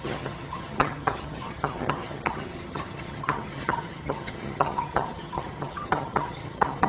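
Marker pen writing on a whiteboard: a string of short, irregular squeaks and taps as the letters are drawn.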